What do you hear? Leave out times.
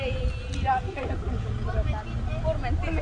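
Girls' voices singing and calling out from the bed of a slow-moving Toyota Hilux pickup.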